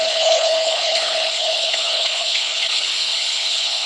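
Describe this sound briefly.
Outdoor ambience: a steady high hiss.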